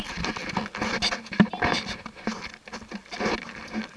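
Irregular knocks, scrapes and rubbing on the camera as it is handled and swung about on a small boat's deck.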